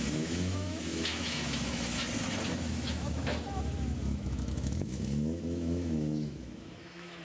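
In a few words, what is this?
rally car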